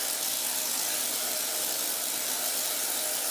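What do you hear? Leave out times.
Steady, even hiss-like noise with a few faint held tones beneath it, unchanging throughout, with no distinct events.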